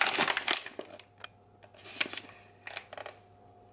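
Brown paper flour bag crinkling as a hand grips and crumples its folded top: a dense rustle in the first second, then a few separate crinkles.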